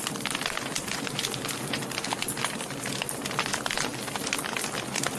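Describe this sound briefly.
Wood logs burning in a fireplace, crackling with irregular sharp pops over a steady low sound of the flames.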